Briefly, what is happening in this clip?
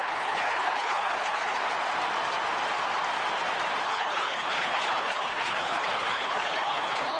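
Large stadium crowd cheering and clapping a goal just kicked, steady throughout.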